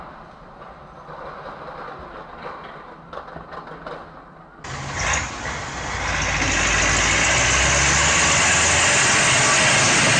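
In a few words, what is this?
tractor engine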